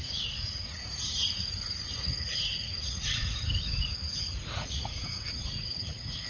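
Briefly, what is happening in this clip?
Insects calling in steady high tones. Over them come soft crunching and rustling as a macaque bites and gnaws the skin of a green mango.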